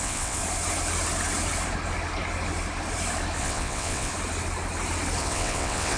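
Fire engine's engine running with a steady low drone while it pumps water to a hose line.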